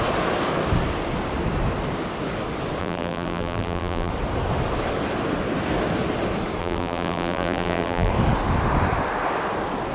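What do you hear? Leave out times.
Heavy surf breaking and washing over sea rocks, with wind buffeting the microphone in an uneven low rumble.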